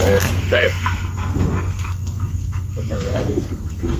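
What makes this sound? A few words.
dog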